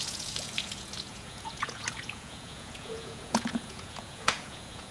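Muddy water splashing and dripping as a small plastic scoop bails water out of a hole in the ground: a splash at the start, then scattered drips and trickles, with two sharper splats about halfway through.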